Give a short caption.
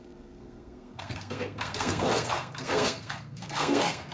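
A faint steady hum.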